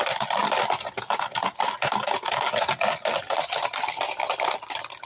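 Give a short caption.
Water sloshing and splashing in a plastic gold pan as it is swirled and dipped in a tub of muddy water, in two stretches.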